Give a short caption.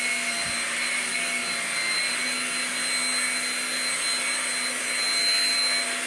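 Shark Rocket stick vacuum with self-cleaning brushroll running steadily, pushed over carpet: a constant motor whine with a high steady tone over a rush of airflow.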